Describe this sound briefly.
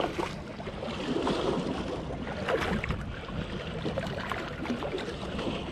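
Wind buffeting the microphone and lake water lapping against a kayak hull, with scattered clicks and knocks from rod and reel handling while a hooked fish is played.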